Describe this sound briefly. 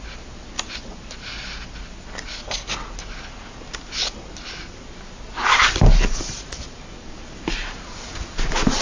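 Paper pages of a paperback book being turned and rustled, with soft crinkling and light taps.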